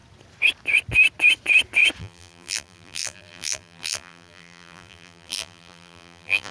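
Crows cawing: a quick run of about six short harsh caws, a few single caws, then another run of about seven.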